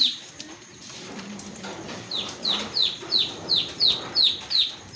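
A chick peeping: a run of short, high, falling peeps, about three a second. They break off near the start and start again about two seconds in.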